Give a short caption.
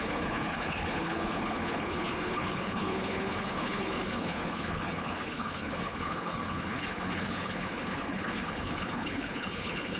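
Prameks diesel multiple unit rolling slowly past at close range: a steady rumble of engine and wheels with a wavering whine.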